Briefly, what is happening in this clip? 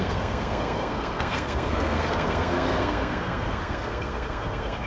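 Freight train approaching from a distance: a steady rumble of diesel locomotives and rolling rail cars.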